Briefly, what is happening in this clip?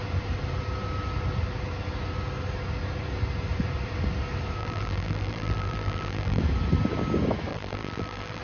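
Construction machinery running with a low rumble and a steady hum.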